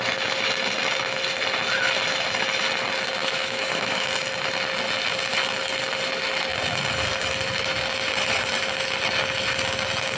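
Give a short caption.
Stick welding arc with a coated electrode, crackling and sizzling steadily and without a break as a flat bead is run on steel. A steady faint tone sits under the crackle.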